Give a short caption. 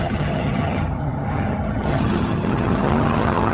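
Audi RS e-tron GT electric car driving fast: tyre and wind rush with a faint rising electric-motor whine and a low hum. The sound comes in several edited segments that start and cut off abruptly.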